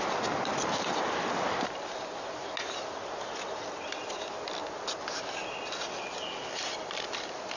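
Handling of a homemade wooden frame saw (bow saw) as it is assembled and its tension cord twisted tight: soft rustling, then scattered light clicks and knocks of wood and cord, one sharper click about two and a half seconds in.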